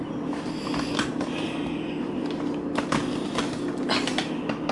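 Clear plastic bag crinkling and crackling as it is handled, in irregular sharp crackles with a stretch of rustling about one and a half seconds in, over a steady low hum.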